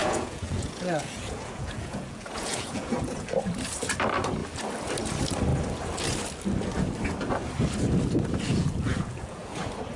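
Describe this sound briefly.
Wind rumbling on the microphone over water sloshing against the side of a boat.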